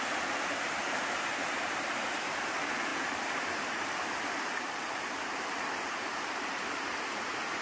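Steady rush of water from a mountain stream cascading over a waterfall, fading out near the end.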